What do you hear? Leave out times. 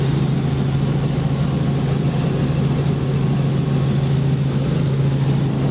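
Helicopter engine and rotor noise heard from inside the cabin in steady flight: a loud, unchanging drone with a strong deep hum.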